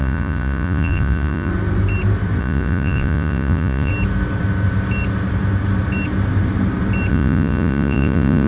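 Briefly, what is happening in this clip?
Liebherr all-terrain mobile crane's diesel engine running steadily.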